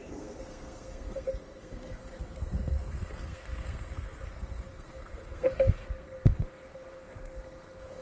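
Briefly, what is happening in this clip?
Outdoor camcorder sound: wind rumbling on the microphone over a steady faint hum, with a few sharp knocks from handling the camera.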